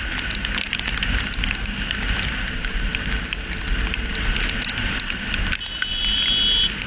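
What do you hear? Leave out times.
Heavy rain crackling and pattering on a GoPro Hero3's waterproof housing on a moving motorcycle, over a steady hiss of wind and wet road. The KTM Duke 200's single-cylinder engine runs faintly underneath.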